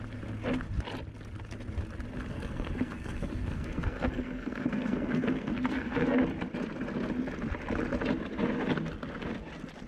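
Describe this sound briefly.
Electric mountain bike ridden over a rocky trail, its frame and tyres clattering and rattling over stones.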